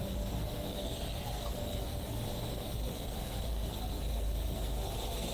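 Steady background noise: a low rumble with a faint, steady high-pitched whine over it.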